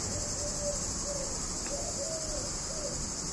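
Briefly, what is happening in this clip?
Steady, high-pitched chorus of insects.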